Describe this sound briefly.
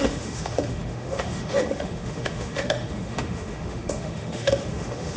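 Hands kneading sticky bread dough in a stainless steel mixing bowl: the dough squishes and the bowl gives irregular knocks and scrapes as it is pushed about.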